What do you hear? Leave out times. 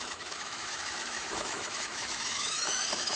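Small electric RC 4x4 truck's motor and gearbox whining as it drives over a concrete sidewalk, picked up by a camera riding on its roof, with rattle from the rough surface.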